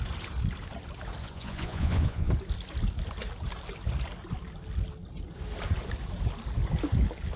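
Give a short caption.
Wind buffeting the microphone in irregular low rumbling gusts.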